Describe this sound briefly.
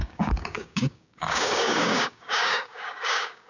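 A puppy playing with a plush toy.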